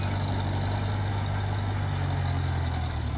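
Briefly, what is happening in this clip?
Diesel engine of a Komatsu D20P crawler bulldozer running, its pitch stepping up and down as the engine speed changes.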